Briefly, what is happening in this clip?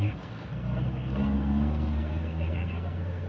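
Steady low hum of an idling vehicle engine, with faint voices over it.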